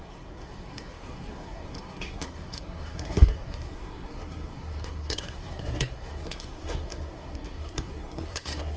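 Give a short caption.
Hand work with tools and small parts.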